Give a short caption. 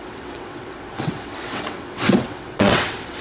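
Long cardboard boxes of tint film and a film roll being handled on a work table: irregular knocks, bumps and short sliding scrapes as they are lifted, set down and shifted.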